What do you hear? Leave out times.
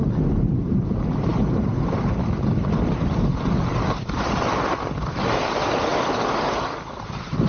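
Wind rushing over an action-camera microphone, with skis hissing and scraping over the snow of a piste on a fast descent.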